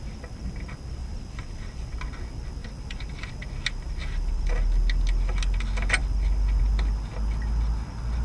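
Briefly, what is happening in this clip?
Small, scattered clicks and ticks of fingers handling a small electrical switch and its wire ends, coming in short clusters.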